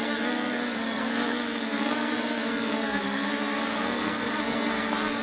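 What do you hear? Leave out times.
BPQ270 quadcopter's four Emax 2204 2300kv brushless motors spinning HQ6045 props, a steady buzzing whine of several tones heard close up on the quad's own onboard camera.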